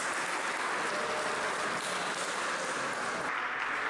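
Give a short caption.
A crowd applauding in a large sports hall.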